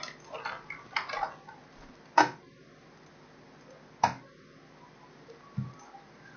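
Typing on a computer keyboard in a few quick bursts, then two sharper single clicks about two seconds apart.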